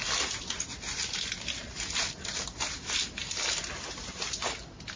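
Crinkling and rustling as a doll's dress and the plastic wrap under it are handled, with short light tearing sounds as the Velcro fastening on the back of the dress is pulled open.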